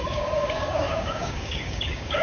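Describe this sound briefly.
Domestic poultry calling.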